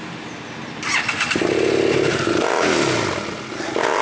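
Motorcycle engine revved hard while standing: the revs climb about a second in, are held high for about a second, then fall away, and climb again near the end.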